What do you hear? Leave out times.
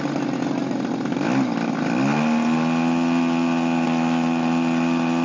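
Petrol two-stroke engine of a giant-scale radio-control aerobatic airplane on a ground run-up.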